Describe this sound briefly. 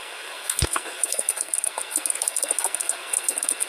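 Typing on a computer keyboard.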